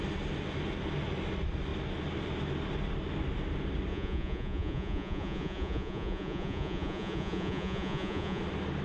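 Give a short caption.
John Deere self-propelled forage harvester chopping standing corn: a loud, steady engine hum under the rushing noise of crop going through the header and chopper.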